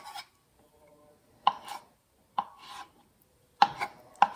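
Kitchen knife slicing through hard-boiled eggs and knocking on a wooden cutting board: about five separate, irregularly spaced strokes.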